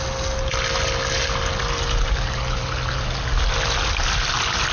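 Steady rushing of running water, with a faint steady hum underneath.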